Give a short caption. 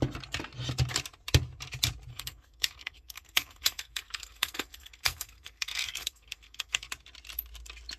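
Plastic clicks and snaps as a Tobot transforming toy car-robot's parts are folded, turned and locked into place by hand. The clicks come in irregular runs.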